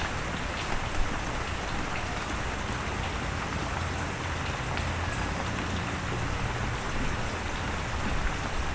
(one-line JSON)
{"title": "Pl SE, Bothell, WA, USA - The night shift in a residence under lockdown", "date": "2020-05-21 03:40:00", "description": "The sounds of a nocturnal office job while under quarantine in suburban Washington, featuring a heavy rainstorm and a curious cat. Computer machinery, rain, cat noises. Recorded on a Tascam DR-40X.", "latitude": "47.78", "longitude": "-122.20", "altitude": "115", "timezone": "America/Los_Angeles"}